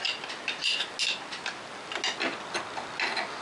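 A wrench working a half-inch bolt loose on a steel engine mount: a string of short, irregular metal clicks and clinks, a few each second.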